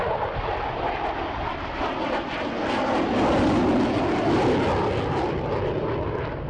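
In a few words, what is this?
jet engine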